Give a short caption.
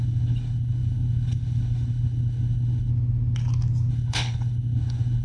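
Alcohol-ink marker tip scratching faintly on cardstock as colouring strokes are finished, over a steady low electrical hum.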